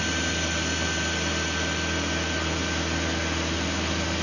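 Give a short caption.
Tormach PCNC 770 CNC mill's spindle and end mill running steadily while cutting a curved profile in quarter-inch steel plate, with a steady hiss from the nozzle aimed at the cutter.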